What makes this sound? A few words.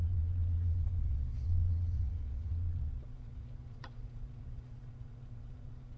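rumble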